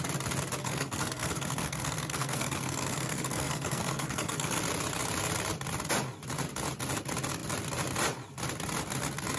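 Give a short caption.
Supercharged V8 of a vintage front-engine dragster cackling at a steady, loud idle through open exhaust headers.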